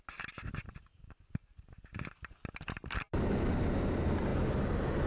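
Irregular clicks and rustling for about three seconds, then an abrupt cut to the steady road and engine noise inside a car driving on a highway.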